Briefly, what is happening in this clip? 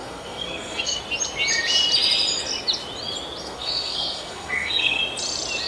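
Songbirds singing, with many short chirping phrases one after another over a faint steady background hiss.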